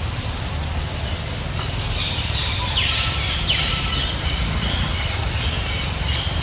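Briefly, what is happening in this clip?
Forest insects trilling in a steady high drone over a low constant rumble.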